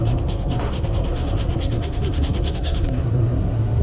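A fine rasp grater scraping the peel of an orange in quick, even strokes, grating zest. The rasping stops about three seconds in.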